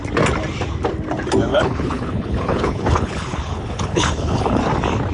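Steady low rumble of wind and water on a boat at sea, with several short sharp knocks.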